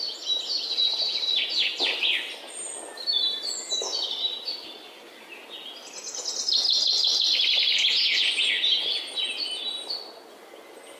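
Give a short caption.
Birds singing.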